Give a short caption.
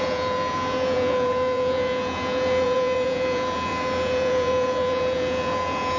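HICAS HC2063 double-side wood planer running, its four-knife cutterheads giving a steady high whine over machine noise. Several times, rougher cutting noise rises briefly as boards feed through.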